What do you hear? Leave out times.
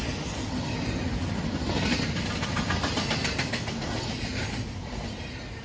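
Double-stack intermodal container cars rolling past at close range: steel wheels rumbling and clattering over the rail joints, the sound swelling and easing as the cars go by.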